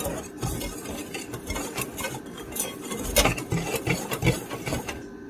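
Dry flour mix (rice flour, tapioca starch and plain flour) being stirred in a glass bowl: faint, irregular light ticks and scrapes of the utensil against the glass, a little busier past the middle.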